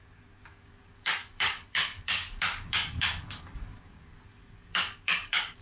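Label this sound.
carving gouge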